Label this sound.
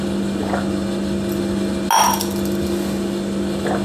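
tumbler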